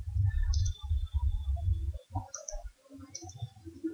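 A few faint clicks from a computer keyboard and mouse as code is edited, over a low background rumble.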